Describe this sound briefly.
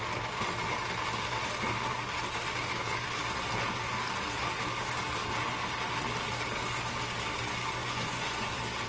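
Blendtec Designer 725 blender running steadily on low speed, mixing chocolate chips into thick almond butter in the Twister jar.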